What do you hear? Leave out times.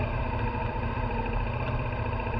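Suzuki V-Strom 650XT's V-twin engine running steadily at low speed, heard from on the bike, with the revs rising and easing a few times.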